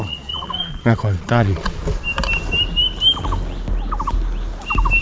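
Wild forest birds calling: one repeats a short phrase of high, stepwise rising notes about every two and a half seconds, while another gives quick groups of three short notes lower down, over and over.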